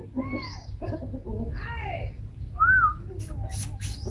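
Chickens giving a few short, arched clucks, the loudest about three seconds in, followed by a quick run of sharp ticks.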